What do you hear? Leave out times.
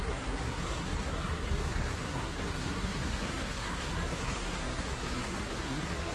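Steady city traffic noise.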